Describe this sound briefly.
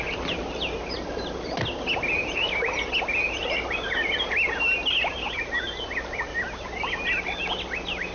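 Small birds chirping steadily in the background.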